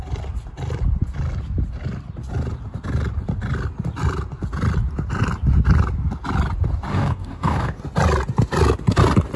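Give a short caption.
A ridden horse cantering on arena sand.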